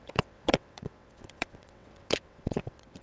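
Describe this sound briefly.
Hands working ground wires and a Wago lever connector inside ganged steel 4x4 electrical boxes: irregular sharp clicks and small metallic knocks.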